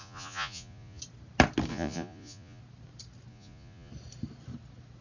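Coins clinking as they are tipped out of a small basket into a hand: a cluster of light clicks, one louder clink about one and a half seconds in, then a few faint taps.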